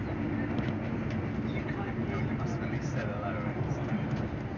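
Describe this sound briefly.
Steady low rumble of a moving train heard from inside the carriage, wheels running on the track, with no pauses.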